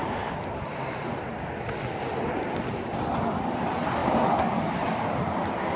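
Steady outdoor background noise with no distinct events, swelling slightly around the middle.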